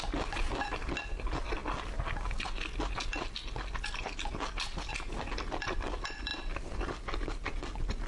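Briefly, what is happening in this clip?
Close-miked eating of fatty braised pork and rice: continuous wet chewing and smacking, with utensils clinking against a bowl.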